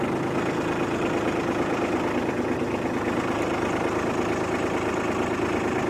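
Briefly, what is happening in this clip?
Kubota B2601 compact tractor's three-cylinder diesel engine idling steadily.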